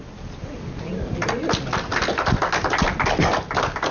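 Audience applauding in a small lecture room, a smattering of claps that builds into steady clapping from about one and a half seconds in.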